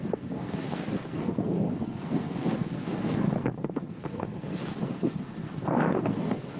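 Bow wave rushing and splashing along a sailboat's hull as it sails, with wind buffeting the microphone; a louder surge of spray comes about five and a half seconds in.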